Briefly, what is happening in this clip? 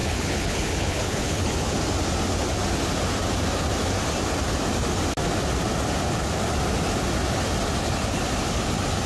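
Waterfall rushing steadily, an even unbroken noise of falling water.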